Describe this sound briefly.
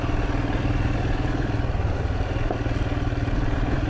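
Royal Enfield Himalayan's single-cylinder engine running steadily at low speed on a dirt track.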